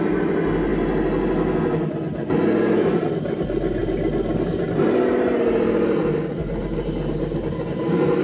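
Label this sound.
engine sound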